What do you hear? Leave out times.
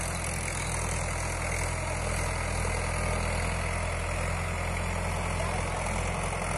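Diesel tractor engine running steadily under load as it pulls a tine cultivator through ploughed soil, a low, even drone.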